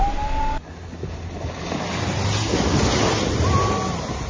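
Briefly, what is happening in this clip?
Off-road SUV engine running steadily under load, heard from inside the cabin, with a faint short call or two.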